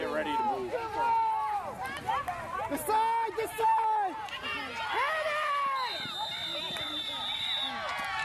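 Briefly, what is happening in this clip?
Spectators on the sideline of a youth football game shouting and cheering over one another through a play.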